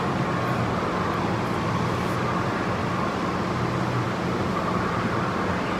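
Steady ventilation hum and hiss of a gym's air handling, even and unchanging, with nothing else standing out.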